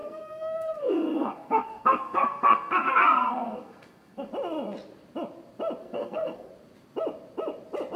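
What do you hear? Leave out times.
Wooden tube owl hooter call blown to imitate a barred owl.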